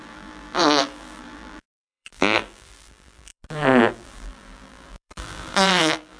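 Four separate short human farts, each a pitched blast that slides downward in pitch.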